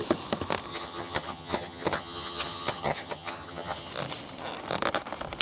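Irregular light clicks, taps and rustling as plastic interior trim parts are handled and fitted.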